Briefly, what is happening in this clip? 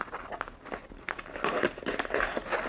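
A small cardboard product box being opened and unpacked by hand: cardboard and packaging rustling and crinkling in irregular clicks and scrapes.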